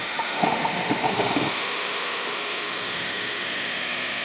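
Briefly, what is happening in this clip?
Electric hair clippers buzzing steadily as they cut short hair on the side and back of a head, the pitch shifting slightly now and then as the blade works.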